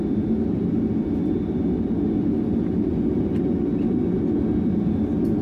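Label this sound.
airliner engine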